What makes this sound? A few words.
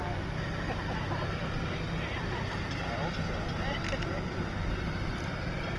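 engine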